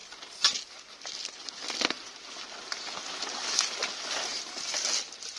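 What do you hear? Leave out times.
Sprouted coconut saplings being dug out of dry, hard soil with a long digging bar: irregular scraping and crumbling of dry earth, rustling of dry husks and fronds, and a few sharp knocks as the bar strikes.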